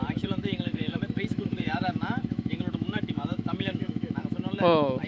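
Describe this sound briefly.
A small engine idling steadily with a fast, even pulse, under a man talking.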